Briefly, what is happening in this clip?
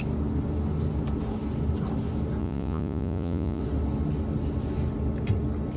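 Steady low hum of restaurant kitchen equipment, with a few light clinks of a metal fork against a plate as spaghetti is twirled and eaten.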